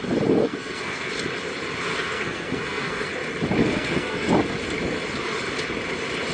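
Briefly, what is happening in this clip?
Kubota rice combine harvester running while it cuts and threshes rice: a steady engine and machinery noise.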